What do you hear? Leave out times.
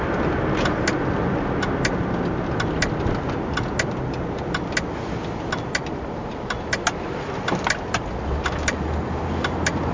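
Steady road and engine noise inside a moving car's cabin.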